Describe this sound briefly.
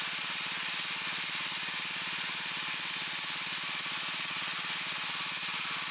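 Weima WM 900 walk-behind tiller with its 7 hp engine running steadily under load while its rotary tines churn the soil.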